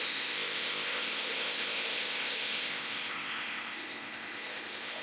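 Flux-cored arc welding on mild steel at 175 amps with an on-torch fume extraction gun drawing air: a steady hissing arc mixed with the rush of the extraction suction, and a faint steady hum.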